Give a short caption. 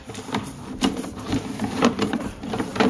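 Sewer inspection camera's push cable being fed down a drain line: irregular knocking and clicking as the cable and camera head are pushed and handled.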